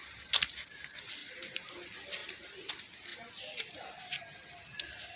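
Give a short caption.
Insects trilling in a steady, high-pitched chorus.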